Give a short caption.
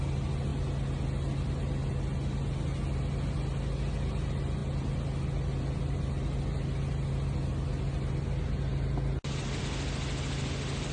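Helicopter cabin noise in flight, recorded inside the cabin on a phone: a loud, steady drone of engine and rotor with a strong low hum.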